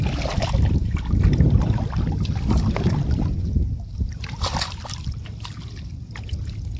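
Shallow water sloshing and splashing as a current net is worked by hand in a flooded, grassy river edge, with scattered short splashes over a low rumble.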